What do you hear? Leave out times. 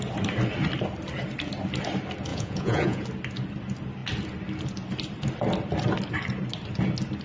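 Wooden spoon stirring thick pasta and potatoes in a metal pan: soft squelching with a few sharp knocks of the spoon against the pan.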